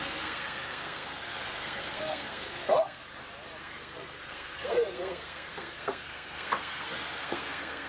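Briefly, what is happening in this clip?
Steady hiss of steam from No. 673 'Maude', a North British Railway 0-6-0 steam locomotive, moving slowly tender-first past at close range.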